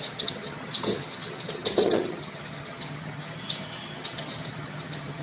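A chihuahua's claws clicking and skittering on a hard floor in quick, irregular bursts of light taps, with a brief squeak about one and a half seconds in.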